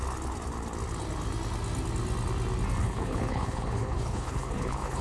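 Piston engine of a single-seat aerobatic monoplane running at low power as it taxis, propeller turning, with a steady low drone.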